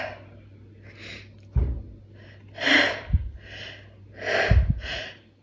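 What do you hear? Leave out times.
A woman's sharp, breathy pre-sneeze gasps, about seven of them, as a cotton swab tickles inside her nose and she fights the urge to sneeze. There are a few dull low thumps between the gasps.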